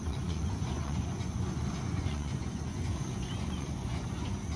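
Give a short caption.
Narrow-gauge field-railway steam locomotive pulling its passenger cars along the track: a steady low rumble with faint ticking from the wheels and running gear.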